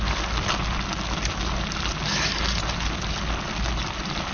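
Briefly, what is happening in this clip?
A pot of food simmering on a portable gas camping stove turned low: a steady hiss with a few light clicks.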